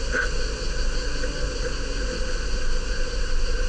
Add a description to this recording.
sounds of stone, wind, touch, broken reflector, birds, cicadas ...